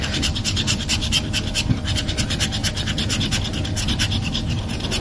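A coin scratching the coating off a scratch-off lottery ticket in rapid, faint strokes.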